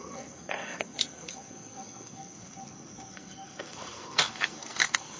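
Insects droning in a steady high tone, with a few sharp clicks and taps, several close together near the end.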